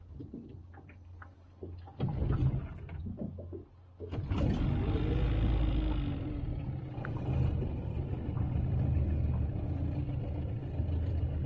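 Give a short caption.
Small outboard motor on a jon boat being started: a few short clattering bursts.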